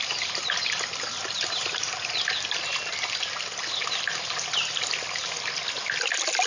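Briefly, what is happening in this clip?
Water trickling and dripping steadily into a shallow pond, with many small drip splashes.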